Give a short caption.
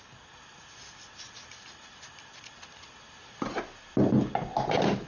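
Wooden spatula stirring and scraping sugar and melting butter in a frying pan, rubbing in spells with pauses between them.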